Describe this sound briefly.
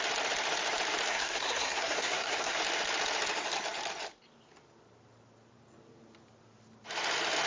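Frister & Rossmann 503 electric sewing machine running at speed, stitching through denim with a fast, even stitch rhythm.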